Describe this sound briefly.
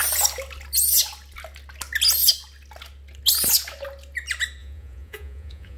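Baby macaque crying while being bathed: runs of quick, rising chirping cries alternate with loud, shrill screams, with short pauses between.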